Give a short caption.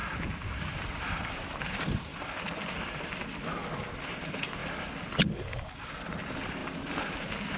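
Steady rumble of wind buffeting the microphone and tyres rolling over a dirt trail during a mountain bike ride, with three sharp clicks or knocks from the bike spread through it.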